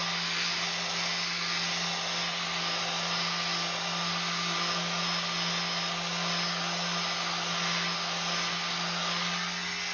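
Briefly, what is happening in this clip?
Electric delta sander running steadily with 240-grit paper, sanding paint drips off a painted boat hull: a steady motor hum under a loud hiss of the pad on the paint.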